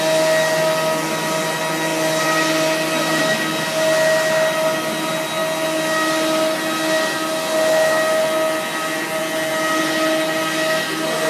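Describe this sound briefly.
HSD spindle of a 5-axis CNC wood router running with a steady whine while its bit mills a wooden blank, a hiss of cutting over the spindle tone.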